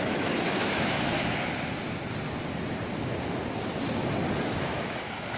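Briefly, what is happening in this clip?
Ocean surf on a sandy beach.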